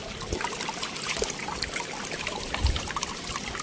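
Water trickling steadily, with scattered faint clicks.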